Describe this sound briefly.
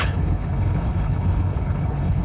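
Scattered sledgehammer and hammer blows on steel bars, with sharp metal clinks, over a steady low hum. The sound breaks off abruptly several times.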